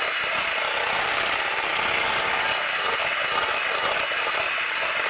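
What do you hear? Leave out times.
Electric hand mixer running steadily at one speed, its beaters churning thick cheesecake batter in a glass bowl.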